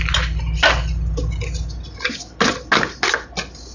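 Tarot cards handled and set down on a marble tabletop: a scatter of sharp, irregular taps and clicks, with the loudest near a second in and near three seconds in.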